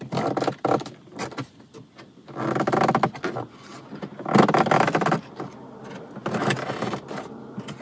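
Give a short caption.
Plastic dashboard trim on a Lexus CT being pried and worked loose with a plastic panel removal tool: bursts of scraping and creaking of the air vent panel.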